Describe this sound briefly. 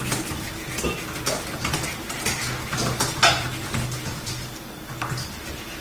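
Chunky crayon scribbling on paper: quick back-and-forth strokes rubbing and scratching, faint.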